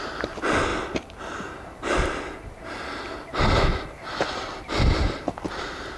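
A hiker breathing hard in quick, regular puffs while climbing a steep, rocky trail. A few heavier thuds of footsteps come on the stones about every second and a half.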